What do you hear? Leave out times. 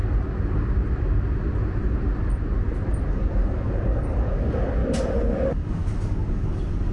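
Steady low rumble of a Eurostar high-speed train running at speed, heard inside the passenger carriage, with faint voices in the background.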